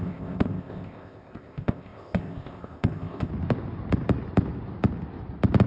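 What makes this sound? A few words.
fireworks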